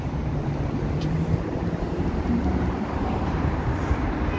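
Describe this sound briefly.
Steady rumble of road traffic.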